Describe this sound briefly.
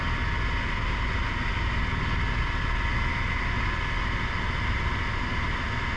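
Steady helicopter cabin noise in flight: the drone of the rotor and engine with a hiss and a thin, steady whine on top.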